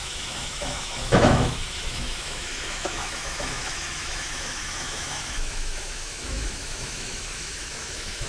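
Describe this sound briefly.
Water running from a garden hose into a pig's water tub.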